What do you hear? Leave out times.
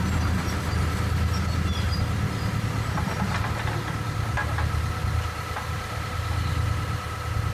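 Crawler excavator's diesel engine running steadily.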